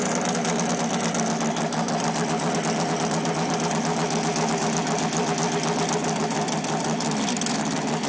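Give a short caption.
Suzuki Pro Stock drag motorcycle's engine idling steadily on the starting line before its run.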